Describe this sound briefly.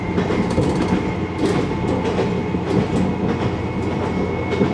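Single diesel railcar running on the Nagara Railway line, heard from on board: a steady engine drone over wheels clicking across rail joints, with a faint high whine.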